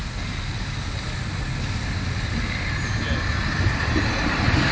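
Passenger coaches rolling along the track toward and past, pushed by a steam locomotive in a shunting move: a low rumble of wheels on rail that grows steadily louder.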